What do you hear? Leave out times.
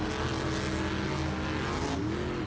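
Monster truck's supercharged V8 engine revving. Its pitch holds fairly steady.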